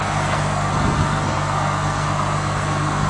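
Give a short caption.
Crown Coach school bus engine idling with a steady hum, heard at the rear of the bus.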